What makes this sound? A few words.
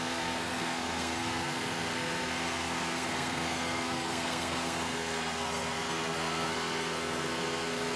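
car engine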